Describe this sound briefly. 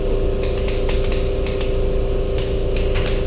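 A steady hum holding two fixed tones.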